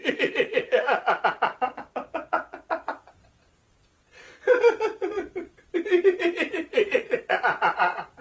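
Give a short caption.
A man and a woman laughing together in a laughter yoga exercise: about five bouts of hearty laughter with short silent pauses between them.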